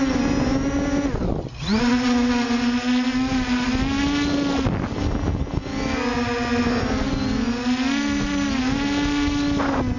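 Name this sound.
drone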